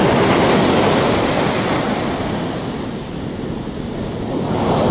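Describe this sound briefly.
Surf breaking and washing up on a pebble beach.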